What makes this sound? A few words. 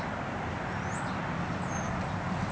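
bird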